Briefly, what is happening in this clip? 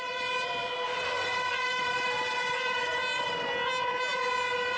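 A horn sounding one long, steady, unbroken note, with crowd voices faintly beneath it.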